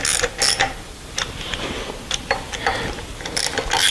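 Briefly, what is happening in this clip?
Ratchet wrench clicking in several runs of quick strokes, with short pauses between, as the bolts of a water pump are snugged up evenly around the pump.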